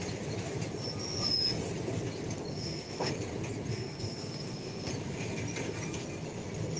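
BOXN freight wagons rolling past close by: a steady rumble of steel wheels on rail, with brief high wheel squeals coming and going. A single sharp clack stands out about three seconds in.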